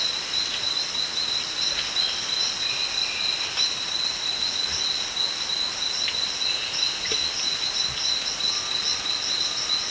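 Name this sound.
insects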